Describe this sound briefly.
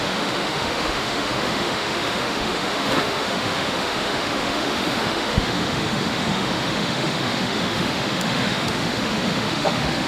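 Steady rushing of a stream flowing over rocks.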